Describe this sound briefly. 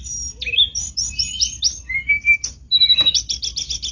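A caged hill blue flycatcher (tledekan gunung) singing loudly. It gives a long, varied run of quick whistled notes that slide up and down, broken by fast trills.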